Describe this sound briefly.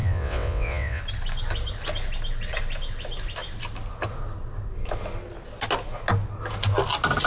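Hands working the wiring and capacitor inside a booster pump motor's opened end cover: irregular clicks and small taps of plastic and metal parts. A bird chirps faintly a couple of times.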